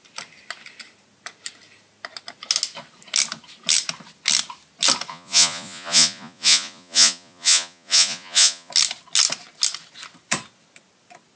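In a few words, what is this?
screwdriver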